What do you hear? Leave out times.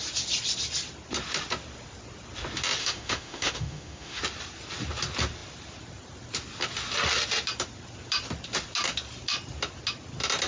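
Hands rubbing and smoothing a long wavy wig on a mannequin head.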